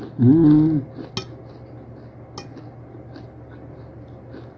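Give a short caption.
A fork clicking against a plate in a few sharp, separate clinks.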